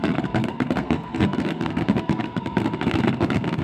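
Aerial fireworks in a dense barrage: rapid, overlapping booms and crackling bangs, several a second without a break.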